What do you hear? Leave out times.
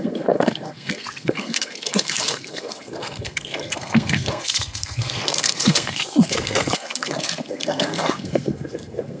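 Hands digging and squelching through wet mud among stranded catfish, with irregular wet slaps, sloshes and clicks.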